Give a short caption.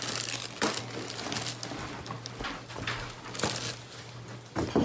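Crinkling and rustling of handled plastic or paper, with many scattered clicks and small knocks, over a steady low hum.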